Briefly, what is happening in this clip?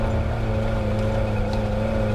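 Suzuki Jimny Katana's F10A four-cylinder engine, breathing through a 4-into-1 header, running at low speed off-road.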